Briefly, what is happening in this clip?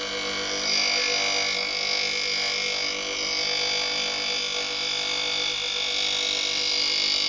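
Bench grinder with a diamond wheel running steadily.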